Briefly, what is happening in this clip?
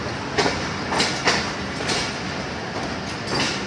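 Pakistan Railways passenger coaches rolling past as the train departs: a steady rumble of the cars with irregular clicks and clacks of the wheels going over the rail joints.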